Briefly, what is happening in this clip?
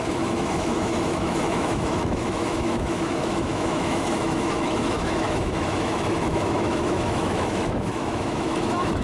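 Passenger train running along the track, heard from inside the carriage at an open window: a steady rumble and wheel noise.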